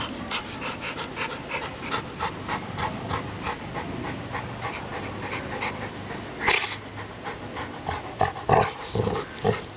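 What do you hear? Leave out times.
Two yellow Labrador retrievers play-fighting, panting and snuffling hard in quick repeated breaths as they mouth each other.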